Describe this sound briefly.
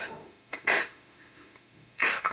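A boy coughing in a fit of about ten short, harsh coughs, the first ones behind his hand, after a spoonful of dry ground cinnamon has caught in his throat.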